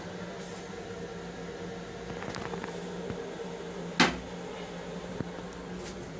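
Steady hum of an M7 railcar running, heard inside its small restroom. About four seconds in, a single sharp plastic clack, the toilet lid shutting onto the seat, with a smaller click about a second later.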